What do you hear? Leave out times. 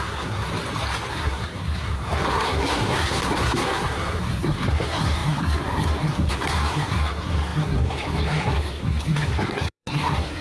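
Water splashing and churning as many large fish thrash inside a seine net being hauled closed in a shallow muddy pond, with people wading through the water.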